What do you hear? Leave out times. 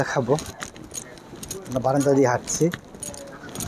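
A man's voice speaking in three short phrases with pauses between them, with faint light clicks and jingles in the background.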